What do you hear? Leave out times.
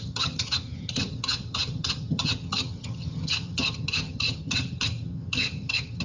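Hand peeler scraping the skin off a pale round fruit.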